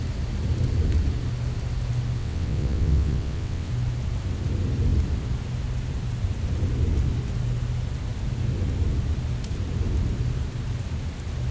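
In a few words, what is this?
soundtrack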